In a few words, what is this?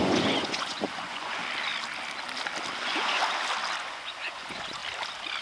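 ocean waves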